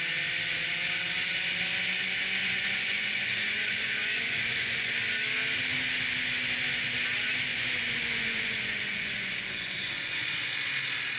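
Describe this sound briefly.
1995 Ski-Doo Summit 670 snowmobile's two-stroke twin engine running hard at speed under a loud rushing hiss.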